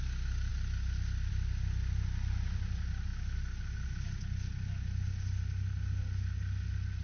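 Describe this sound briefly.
Off-road 4x4's engine running steadily at low revs, without revving.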